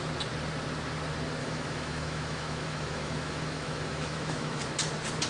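A steady low mechanical hum, like a running fan, with a few sharp clicks about half a second in and a quick cluster of louder clicks near the end as the cordless drill is handled; the drill motor itself does not run.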